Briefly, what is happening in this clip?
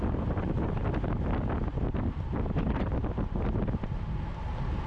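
Wind buffeting the onboard camera's microphone on a road bicycle ridden at racing speed: a loud, steady, rough rushing rumble.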